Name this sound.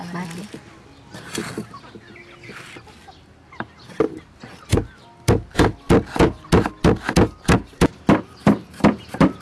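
mortar and pestle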